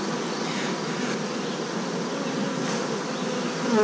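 Russian honey bees buzzing over an open hive in a steady hum; about three and a half seconds in, a louder, pitched buzz swells briefly and fades.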